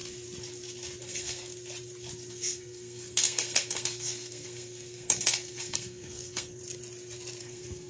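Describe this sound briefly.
Scattered light clicks and rustles as a plastic-wrapped mini sewing machine is handled and turned over, over a steady low hum.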